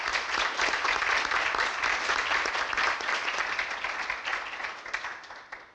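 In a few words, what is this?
applause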